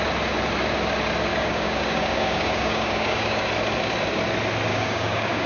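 CNC machine-shop machinery running: a steady mechanical drone with a few held tones over it, and a low hum that joins about three and a half seconds in.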